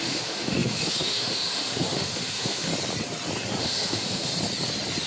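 Self-service car wash pressure gun spraying tyre cleaner onto a car's tyres, a steady noisy spray.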